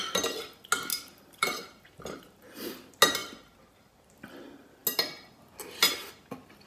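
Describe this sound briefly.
Metal spoon and fork clinking and scraping on a ceramic plate and glass bowl while eating rice and soup: irregular sharp clinks.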